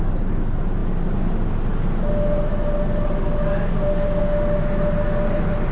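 Barcelona Metro Line 2 train heard from inside the car: steady running rumble and rail noise as it comes into a station. About two seconds in, a steady high whine starts and holds for about three and a half seconds, briefly broken once.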